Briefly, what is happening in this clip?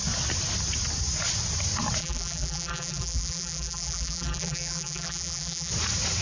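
Steady high-pitched drone of insects, with a few faint clicks and rustles.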